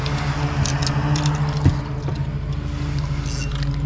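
A steady low motor hum, with scattered light clicks and a single sharp knock about two seconds in.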